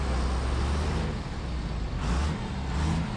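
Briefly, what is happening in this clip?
Bus engine running hard under load as the bus works through deep mud and rocks, its pitch rising and falling with the throttle.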